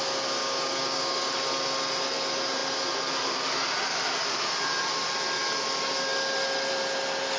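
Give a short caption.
A couple of faint clicks in near silence.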